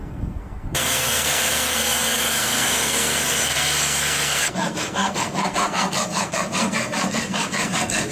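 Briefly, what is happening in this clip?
Table saw running and cutting through a wooden board.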